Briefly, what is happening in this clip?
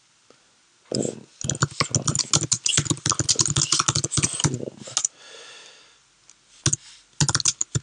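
Typing on a computer keyboard.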